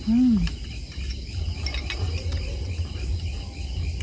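Crickets chirring steadily, with a short voiced murmur from a person about half a second in and a few faint clinks of spoons against bowls.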